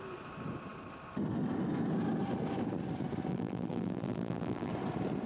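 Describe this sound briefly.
Tractor-drawn potato harvester working, its engine and machinery running with wind noise on the microphone.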